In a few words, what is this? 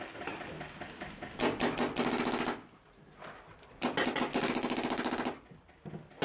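paintball marker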